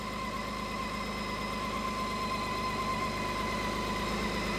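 BMW K1600GT's inline-six engine idling steadily just after a start-up, with a steady high whine over the low engine note.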